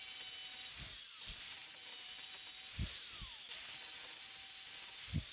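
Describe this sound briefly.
Angle grinder with a cutoff wheel cutting into a steel railroad spike, a steady high-pitched whine of the wheel on the metal.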